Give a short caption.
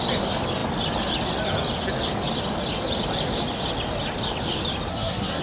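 Outdoor street ambience: a steady wash of traffic and distant chatter, with many small birds chirping high above it.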